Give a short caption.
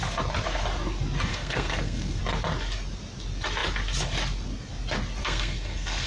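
Paper pages and inserts of a handmade junk journal being handled and turned: faint, scattered rustles and soft taps, over a low steady hum.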